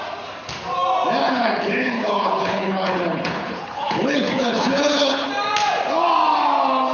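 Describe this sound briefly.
Voices shouting and calling out over a wrestling match.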